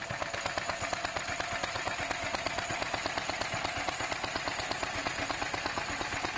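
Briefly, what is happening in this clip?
Lister D single-cylinder stationary engine, radiator-cooled, running steadily with an even, rapid exhaust beat.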